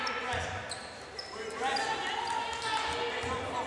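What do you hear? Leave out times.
Basketball game sound: a basketball bouncing on the court amid players' shouts and calls, with no clear words.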